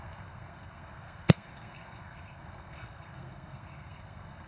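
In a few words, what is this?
football kick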